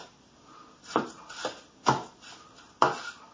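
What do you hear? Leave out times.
Flat hand trowel scraping and pressing wet, stiff countertop concrete in a mould.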